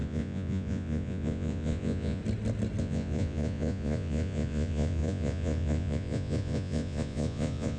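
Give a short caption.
Turbocharged diesel engine of a Ford TW-10 hot farm pulling tractor building RPM at the line, its pulsing note slowly rising in pitch.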